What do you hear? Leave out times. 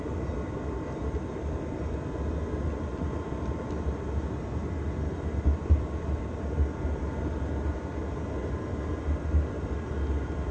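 Model train rolling along its track, heard through a camera riding on one of its cars: a steady low rumble with a faint whine above it.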